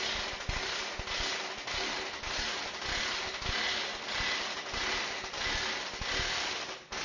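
Impact wrench hammering continuously as it runs the pinion nut down on a Dana 27 front axle until the nut seats. The rattle swells and eases in a regular pulse and stops near the end after a short last burst.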